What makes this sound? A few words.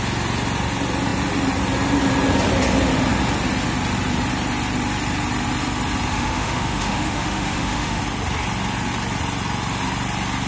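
tractor engine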